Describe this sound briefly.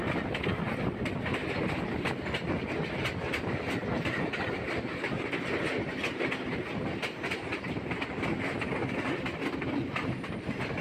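A passenger train running on the track, heard from beside its moving coach: a continuous rumble with the wheels clicking and clattering over the rails throughout.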